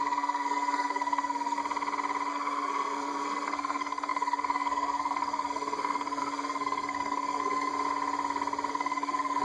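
Hand-held power drill running at high speed, a water-cooled 5/8-inch diamond hole saw grinding through the base of a glass wine bottle: a steady whine with a grinding noise under it. The cut is late on, close to breaking through the glass.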